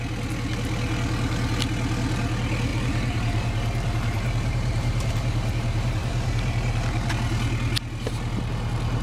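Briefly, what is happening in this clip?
2016 Ford F-250's 6.7-litre Power Stroke V8 turbo-diesel running with the hood open.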